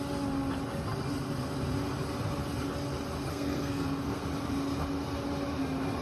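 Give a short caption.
Liebherr PR 746 crawler dozer at work: its diesel engine and tracked undercarriage running steadily, with a wavering whine over the low engine rumble.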